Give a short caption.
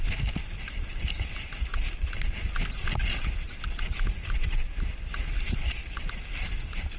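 Mountain bike riding fast down a rough forest dirt trail: a steady low rumble of tyres and wind on the microphone, with many sharp knocks and rattles from the bike over roots and bumps.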